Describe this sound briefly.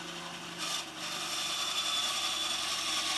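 Small bandsaw with a wood-cutting rip blade cutting through 6–8 mm aluminium plate: a steady rasping cut over the running motor.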